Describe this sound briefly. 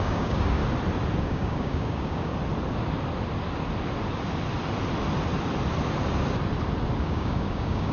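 Sea surf washing onto the shore in a steady rush, with wind on the microphone.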